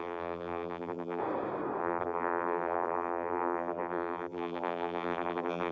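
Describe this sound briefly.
Jet engines of a twin-engine airliner at takeoff power on climb-out, growing louder as it passes nearly overhead.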